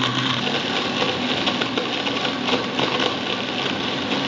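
BQ 1200-watt blender running steadily, its blade churning milk with dates and almonds in the glass jug.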